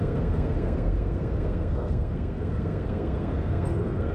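Heritage tram running slowly along street track, heard from inside the car: a steady low rumble of motors and wheels on the rails. A faint high tone comes in near the end.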